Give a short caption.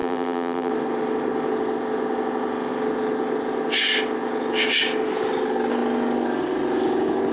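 A steady droning hum of several held pitches.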